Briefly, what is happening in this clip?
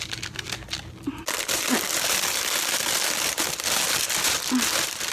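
Clear plastic packaging crinkling as it is handled and pulled open to free a cloth banner.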